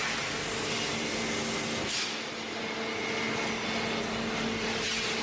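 Heavy industrial machinery running with a steady electric hum and whir, most likely the 225 kW main drive motor and gearbox of a Mannesmann chain drawing bench. Two short rushes of hiss come about one and a half and four and a half seconds in.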